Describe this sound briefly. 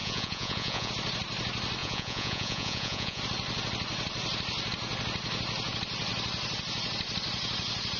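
Homemade circular saw ripping a plank of sengon wood lengthwise. The blade gives a steady high cutting whine over the continuous low drone of the motor driving it.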